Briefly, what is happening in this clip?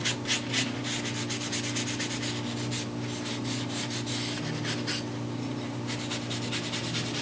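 A cloth rubbing oil into a carved wooden spoon, faint.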